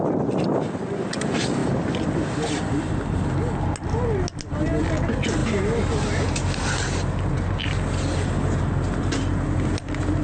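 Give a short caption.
Plastic lug bolt covers being pulled off an alloy wheel with a removal tool, and the wheel tools being handled: scattered sharp clicks and knocks over steady handling noise.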